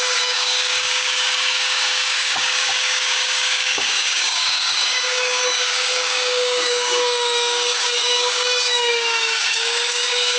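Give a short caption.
Compact trim router running steadily with a high whine, its bit rasping as it cuts wood along a board's edge, with a few light knocks.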